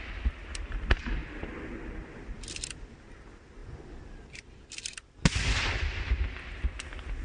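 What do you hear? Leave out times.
Aerial firework shells bursting in a night display.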